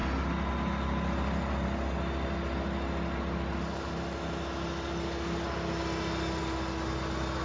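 Diamond Mowers 96-inch Hi Flow flail mower running on a John Deere compact track loader: the flail rotor spinning at speed on the loader's high-flow hydraulics, with the loader's diesel engine running under load. A loud, steady machine hum with a constant tone.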